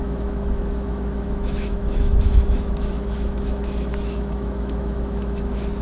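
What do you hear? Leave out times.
Aerosol can of silicone slide-out lube sprayed in several spells of short hissing bursts onto an RV slide-out's gear mechanism. A steady hum runs underneath throughout.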